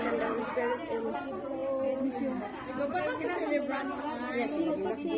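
Chatter of several people talking at once, voices overlapping.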